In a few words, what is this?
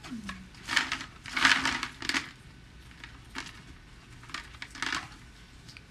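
handling noise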